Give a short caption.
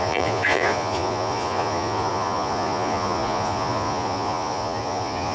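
Empty aluminium drink cans clinking and tapping as they are set into place in a column.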